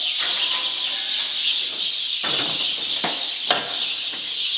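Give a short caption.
Sheep bleating in a galvanized sheep handling chute.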